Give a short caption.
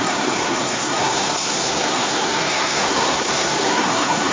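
Steady mechanical running noise of industrial machinery, an even rushing sound with faint steady hums through it.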